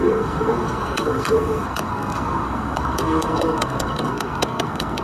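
Sharp, irregular clicks and taps in quick succession, like typing: a plastic toy figure tapped against a cardboard toy laptop.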